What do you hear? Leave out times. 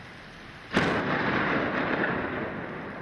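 Recorded thunder: several peals.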